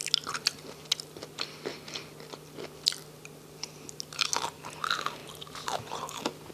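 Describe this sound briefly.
Close-miked chewing and biting of crunchy fried onion rings, with irregular crisp crunches and wet mouth sounds.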